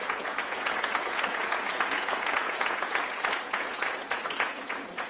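A large audience clapping, a dense patter of many hands that dies away near the end.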